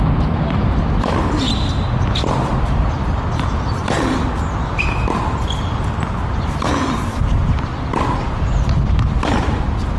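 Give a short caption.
Tennis rally on a hard court.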